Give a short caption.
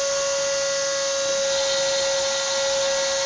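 Rotary tool mounted as the spindle of a homemade CNC router, spinning at high speed and cutting a line into a clamped red plastic sheet: a steady high-pitched whine that holds its pitch throughout.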